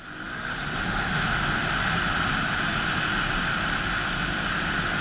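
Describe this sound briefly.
Dirt bike engine running at speed under wind rush on a helmet-mounted camera, the engine note rising now and then with the throttle.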